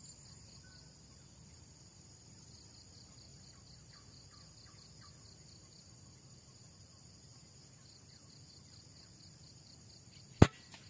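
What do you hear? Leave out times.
Steady high insect chorus of cicadas and crickets, with a few faint ticks.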